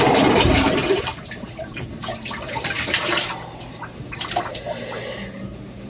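Bathroom sink tap running hot water, shut off about a second in; fainter scattered small sounds follow.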